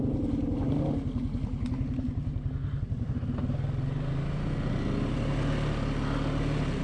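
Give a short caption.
Can-Am Outlander 700 ATV engine running as it rides through trail mud.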